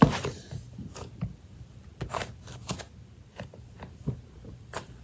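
Hands kneading and pulling a lump of clay-like slime, giving faint sticky clicks and pops at irregular intervals, the loudest just after the start.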